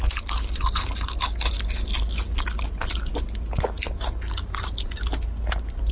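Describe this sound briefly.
Close-up biting and chewing of a crisp-crusted cake, the crust crunching in many sharp crackles, over a low steady hum.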